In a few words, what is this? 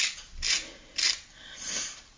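pepper mill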